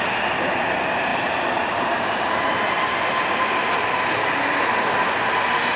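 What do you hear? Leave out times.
Airbus A321 jet engines running at takeoff power, a loud steady noise.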